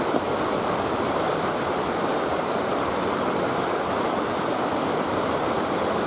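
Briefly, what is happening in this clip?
Steady rush of river water pouring over a low weir.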